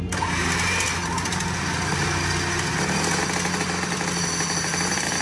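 1972 MZ 250 RE factory racer's two-stroke engine running on the stand to warm up. It holds a steady idle, with slight rises and falls in pitch as the throttle is worked.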